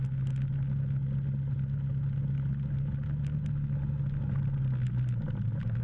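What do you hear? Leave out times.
ATV engine running steadily under way on a dirt trail.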